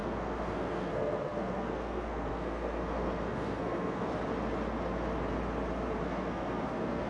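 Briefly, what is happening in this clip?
Steady room noise with no speech: an even rush with a low hum under it and a faint steady tone, unchanging throughout.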